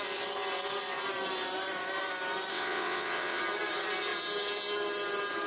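F500 racing powerboats' two-stroke outboard engines running flat out in a race, a loud, steady engine note made of several overlapping tones that waver slightly in pitch.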